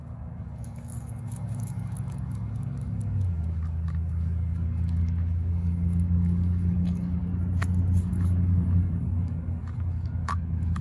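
A low, steady engine rumble that swells over several seconds and peaks past the middle, with a few short, sharp clicks over it.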